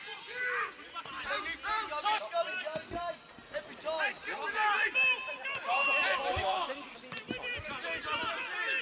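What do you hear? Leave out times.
Men's voices shouting indistinct calls across an outdoor football pitch, almost without pause, with a few short knocks among them.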